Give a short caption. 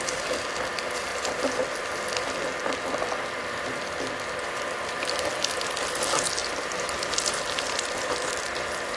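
Eggs frying in oil in a wok: a steady sizzle with popping crackles, over a faint steady whine.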